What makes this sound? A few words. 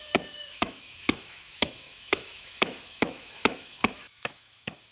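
chopping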